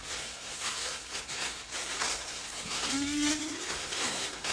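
White plastic mailer bag crinkling and rustling as it is handled and pulled open, in a rapid run of crackles, with a short rising hum a little after three seconds in.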